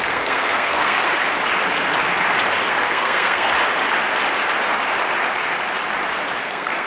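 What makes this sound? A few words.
applause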